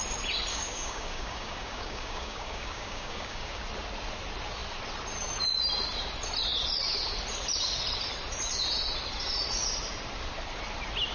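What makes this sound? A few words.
birds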